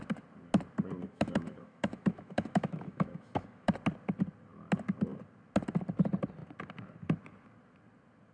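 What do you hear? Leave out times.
Typing on a computer keyboard.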